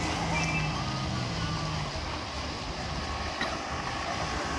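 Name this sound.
engine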